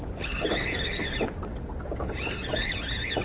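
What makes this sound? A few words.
fishing reel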